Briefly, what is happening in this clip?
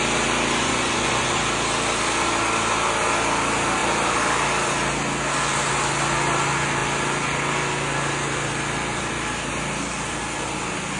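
A motor vehicle's engine running steadily, a low hum that wavers slightly in pitch, over street traffic noise.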